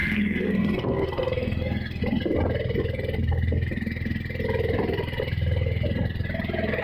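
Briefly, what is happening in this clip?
A motorboat's engine running steadily under way, with water rushing and splashing along the hull.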